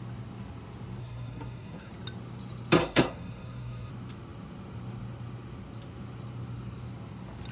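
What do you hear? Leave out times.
Clinks and taps of a plate and utensils being handled on a stainless steel kitchen counter.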